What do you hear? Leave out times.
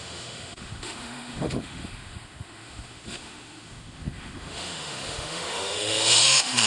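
Motocross dirt bike engine ridden hard from the bike itself, revving up through the gears and dropping back off the throttle.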